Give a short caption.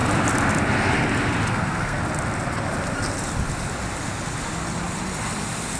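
Outdoor background noise.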